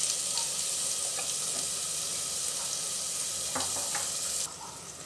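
Hot mustard oil sizzling steadily in a pressure cooker around freshly added garlic paste, garam masala and turmeric. A couple of faint clicks come about four seconds in, then the sizzle drops suddenly to a much lower level near the end.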